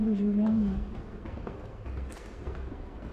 Narodna in Univerzitetna knjižnica, Ljubljana, Slovenia - Secret listening to Eurydice 6
first 6 min and 30 sec of one hour performance Secret listening to Eurydice 6, staircase of the entrance hall